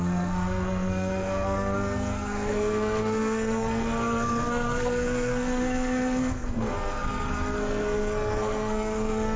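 Toyota Corolla AE92 race car's four-cylinder engine heard from inside the cabin, accelerating with the revs climbing steadily. About two-thirds of the way through a quick upshift drops the revs, and they start climbing again.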